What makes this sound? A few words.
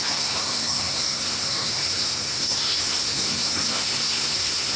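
water tap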